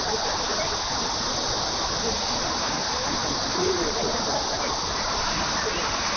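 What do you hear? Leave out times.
A steady, even outdoor hiss, strongest high up and unchanging throughout, with faint, low murmured speech over it.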